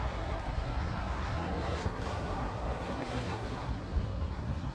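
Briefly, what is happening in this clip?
Sea waves breaking and washing up against the sea-wall steps in a continuous, gently surging rush, with wind buffeting the microphone.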